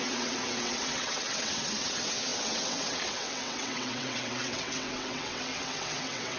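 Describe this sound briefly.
Shark upright vacuum cleaner running on carpet with a steady motor hum.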